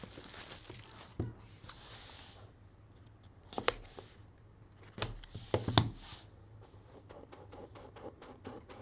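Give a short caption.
Plastic shrink wrap being torn and crinkled off a cardboard trading-card box.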